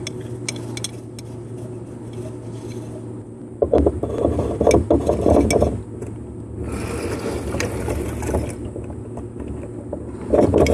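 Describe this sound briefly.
Paper towel rubbing and scraping inside a clear plastic water filter housing.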